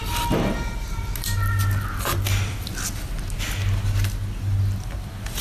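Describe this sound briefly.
A chef's knife slicing through the skin and flesh of a large wallago catfish on a wooden cutting board: scattered short cutting and scraping sounds over a low steady hum.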